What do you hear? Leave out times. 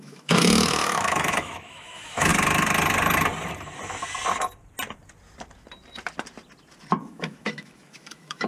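Cordless impact wrench hammering on a bolt in three bursts.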